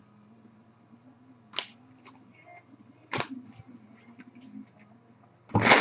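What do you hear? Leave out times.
Baseball cards being handled and shuffled: a few light clicks and taps as the cards are flipped through.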